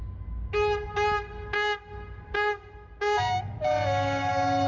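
Henschel diesel locomotive's horn sounding five short toots, then a long, lower-pitched blast from about three and a half seconds in, over the low rumble of the running locomotive.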